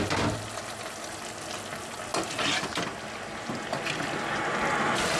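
Chicken adobo sauce bubbling as it simmers in a pot, reducing and thickening, the bubbling growing louder near the end. A ladle stirring it knocks against the pot twice at the start and twice more in the middle.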